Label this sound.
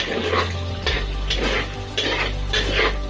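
spatula stirring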